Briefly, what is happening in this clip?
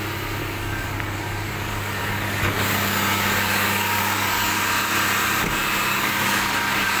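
UD Croner garbage truck's diesel engine.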